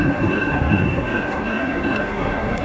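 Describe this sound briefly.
Diesel freight locomotive approaching under power with a steady engine rumble.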